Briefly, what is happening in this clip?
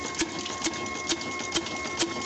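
Old black 26 HP single-cylinder desi engine running under load while driving a chakki flour mill.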